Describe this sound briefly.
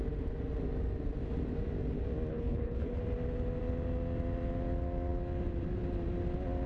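BMW S1000R's inline-four engine running at road speed under a constant rush of wind noise. The engine note rises slightly, falls away as the bike slows, runs steady.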